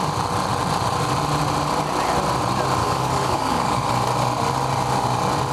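A small motor running steadily, with a low hum and a higher whine that hold their pitch throughout.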